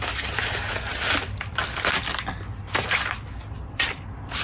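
Yellow padded mailer envelope being pulled open and handled, with irregular crinkling and rustling and a sharper click about four seconds in.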